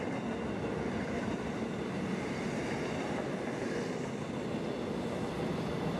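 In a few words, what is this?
train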